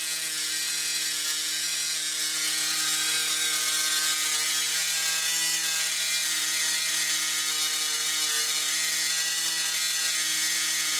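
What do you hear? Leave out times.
Small nitro glow engine on a radio-control model airplane running very loud at a steady pitch throughout, during its break-in run.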